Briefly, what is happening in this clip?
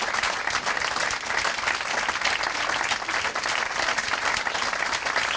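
Audience applauding steadily, a long run of many hands clapping.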